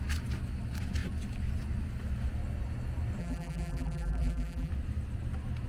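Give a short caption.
Steady low hum of a running HVAC air handler, with scattered light clicks and taps from hands working on the copper suction line and its insulation.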